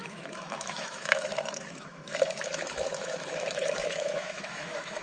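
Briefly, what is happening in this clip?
Water poured from a plastic bottle into a small metal camp pot.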